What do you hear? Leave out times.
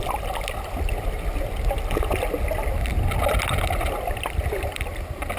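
Muffled water sounds heard with the microphone underwater: a steady low rumble and sloshing, with bubbling and scattered clicks and knocks.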